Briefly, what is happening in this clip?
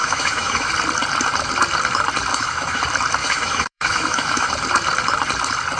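Steady bubbling and gurgling water from an aquarium's air-driven sponge filter, a dense patter of small bubble pops.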